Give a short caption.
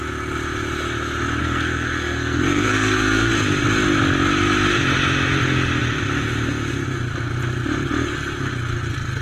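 Sport quad's engine running as it rides along a dirt and gravel trail, its note rising and falling with the throttle.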